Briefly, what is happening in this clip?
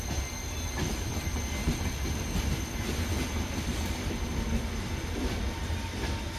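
Passenger coaches of a Thello train rolling past on the station track: a steady deep rumble of wheels on rail.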